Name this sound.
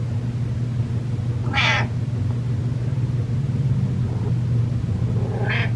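cat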